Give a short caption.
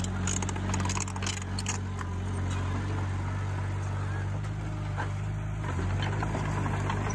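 Diesel engine of heavy earthmoving machinery running steadily.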